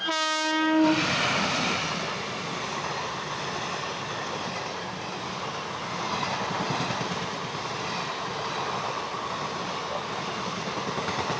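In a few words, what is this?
train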